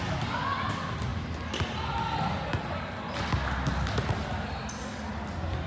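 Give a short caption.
Gym ambience: players' voices and chatter in a large hall, with a ball bouncing and hitting the sport-court floor as sharp knocks scattered throughout, and short high squeaks.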